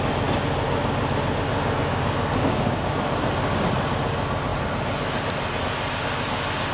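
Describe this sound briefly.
Milk tanker truck's diesel engine idling, a steady low rumble.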